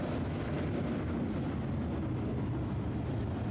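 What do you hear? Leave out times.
Dirt track race car engines running at speed as the cars lap the track. The engine note rises and falls as the cars come round and pass by.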